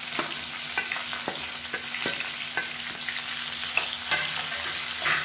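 Chopped onion sizzling in hot oil in a nonstick pan, stirred with a wooden spatula that knocks and scrapes against the pan many times over the steady frying hiss.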